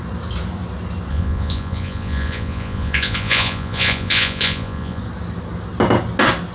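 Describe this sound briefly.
Bottles and kitchenware being handled on a kitchen countertop: a quiet stretch.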